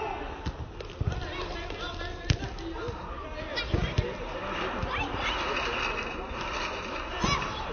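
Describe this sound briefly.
Players' voices and shouts across a sand volleyball court, broken by the sharp slaps of a volleyball being hit.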